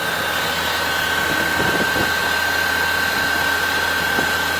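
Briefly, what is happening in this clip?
New Holland T7060 tractor's diesel engine running under the uneven rumble of the tractor creeping over tilled ground.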